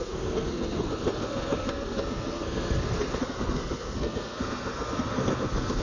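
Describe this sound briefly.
Sled rolling fast down a toboggan track: a loud, steady rumble with a hum that wavers in pitch, and occasional knocks as it runs through the chute.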